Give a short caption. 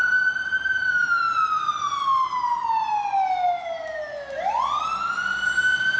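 Fire engine siren wailing as the truck approaches.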